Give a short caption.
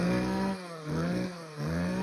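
Mitsubishi TB26 26 cc two-stroke brush cutter engine revved over and over.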